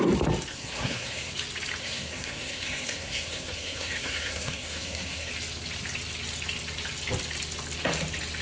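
Hot oil sizzling and crackling steadily in a frying pan on the stove. It opens with a short, loud burst of close rustling and handling noise, and there are a couple of light clacks near the end.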